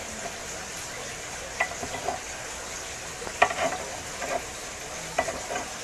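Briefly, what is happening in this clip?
Eggs frying in a double-sided frying pan over a gas burner, with a faint steady sizzle. Scattered sharp clicks of metal tongs and utensils against the pan come through it.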